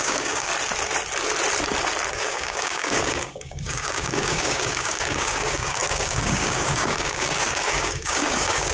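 A plastic courier mailer bag being torn and pulled open by hand, with the film crinkling and crackling throughout. There is a short lull about three and a half seconds in.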